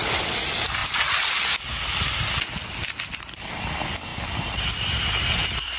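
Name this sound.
campfire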